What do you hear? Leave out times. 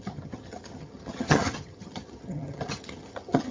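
Dachshund biting and tearing at a cardboard box: irregular sharp rips and crunches of cardboard, some louder than others, with pauses between.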